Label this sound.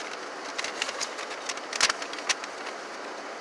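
paper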